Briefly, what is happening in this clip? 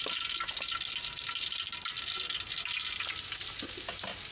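Battered pineapple slices deep-frying in hot oil in a wok: a dense, steady crackle and sizzle.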